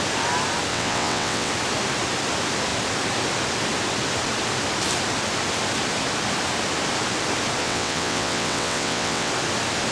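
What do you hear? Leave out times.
A tall waterfall falling down a cliff face, a steady, even rush of water with no breaks.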